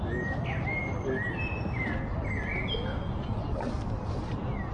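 Small birds chirping: a scatter of short, high chirps over a steady outdoor background hiss. A single brief knock comes near the end.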